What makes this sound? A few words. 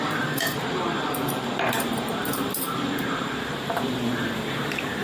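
glass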